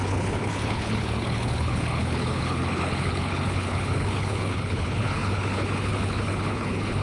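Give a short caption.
Sonalika Tiger DI 50 tractor's diesel engine running under way, heard from the driver's seat: a steady low drone with a whine above it that rises and falls in pitch several times as the speed changes.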